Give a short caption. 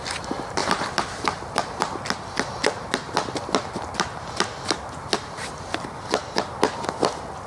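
A knife chopping green pepper on a camp pan.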